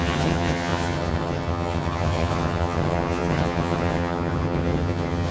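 Ocean surf breaking on a beach: a steady wash of waves, with wind rumbling on the microphone.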